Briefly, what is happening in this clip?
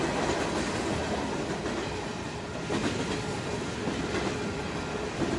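Freight train cars rolling past at speed: a steady rumble and clatter of steel wheels over the rails, with a faint steady metallic tone running through it.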